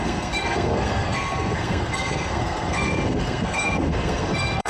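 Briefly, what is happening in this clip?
ALCO RS-1 road switcher's turbocharged six-cylinder 539 diesel engine running as the locomotive moves a string of loaded hopper cars.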